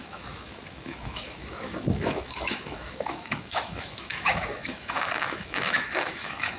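Puppies play-wrestling, mouthing and scuffling against each other on the bedding: short, irregular little noises that get busier from about two seconds in.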